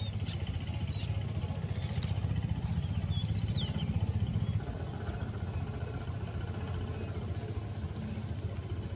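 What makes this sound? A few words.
rumble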